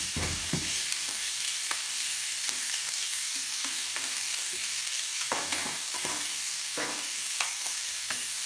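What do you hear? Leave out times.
Crumbled sausage and blanched wild fennel sizzling in oil in a nonstick frying pan, stirred with a wooden spoon that scrapes and taps against the pan.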